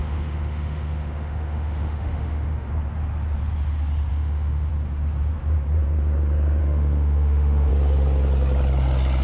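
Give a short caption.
A truck passing over the road above.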